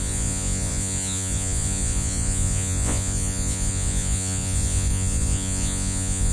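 Steady high drone of insects over a low, even rumble of the fast-flowing flooded river, with a single sharp click about two and a half seconds in.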